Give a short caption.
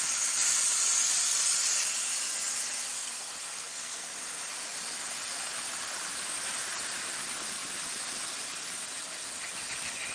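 Several Gilbert American Flyer HO model trains running on a layout: a steady whir of small electric motors and the rolling of wheels on track.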